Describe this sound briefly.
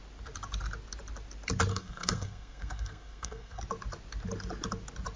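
Typing on a computer keyboard.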